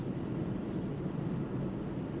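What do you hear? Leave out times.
Steady road and wind noise inside the cabin of a 2023 BMW 318i with its 1.5-litre engine, driving on the autobahn.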